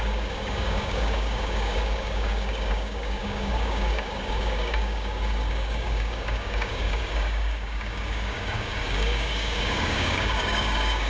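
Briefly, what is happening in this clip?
Steady road and driveline rumble under a moving vehicle, heard from beneath its solid front axle, with strong low buffeting.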